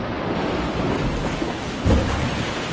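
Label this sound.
water waves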